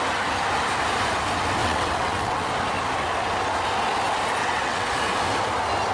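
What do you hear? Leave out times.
Freight train of hopper wagons rolling past at speed: a steady rumble and rattle of wheels on rail, with some clickety-clack, holding an even level.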